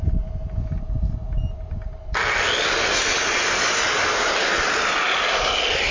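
Corded circular saw starting about two seconds in and cutting through a wooden board, running loud and steady.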